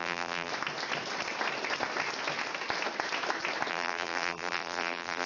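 Audience applause: a roomful of people clapping steadily.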